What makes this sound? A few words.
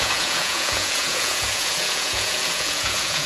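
frying chicken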